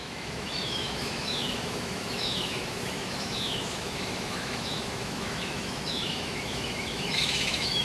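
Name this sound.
bird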